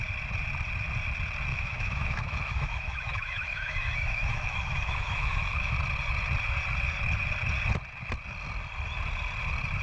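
A running RC car heard through a camera mounted on it: a steady high whine over a low rumble of vibration and wind on the microphone. The rumble briefly drops out with a couple of sharp knocks about eight seconds in.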